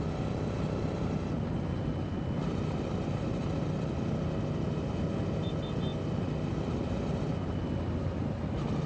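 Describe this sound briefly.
Triumph Speed Twin 900 parallel-twin engine under way.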